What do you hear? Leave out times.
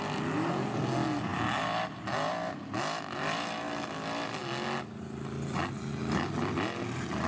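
Supercharged mud truck V8 revving hard.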